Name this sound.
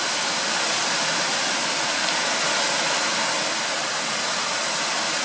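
wind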